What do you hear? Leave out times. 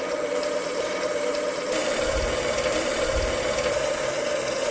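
ITT rotary telephone dial being worked, giving a steady mechanical whir with a couple of low knocks.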